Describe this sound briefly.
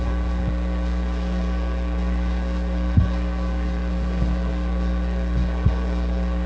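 Steady electrical mains hum with many harmonics, carried on the commentary audio feed.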